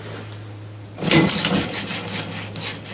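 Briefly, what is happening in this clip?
Homemade model steam engine being turned over by hand.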